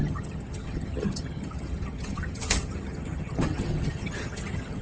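Hands splashing and sloshing in shallow water on a concrete floor while grabbing small fish, with water trickling and dripping; one sharp splash stands out about two and a half seconds in.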